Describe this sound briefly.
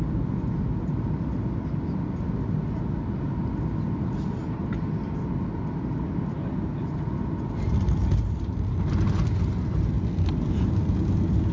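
Boeing 737-900 touching down, heard from the cabin over the wing: steady engine and airflow noise with a thin whine.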